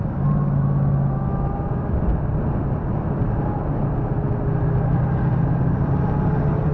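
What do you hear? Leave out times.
A 1967 Chevrolet Camaro's engine running under way with road noise, heard from inside the car.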